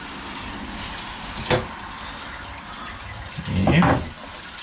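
Knife working through a large fish on a wooden cutting board, with one sharp knock about one and a half seconds in, over a steady hiss.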